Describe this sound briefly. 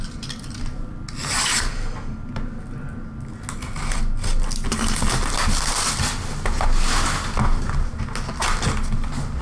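Upper Deck hockey card packs and their box wrapping being torn open and handled.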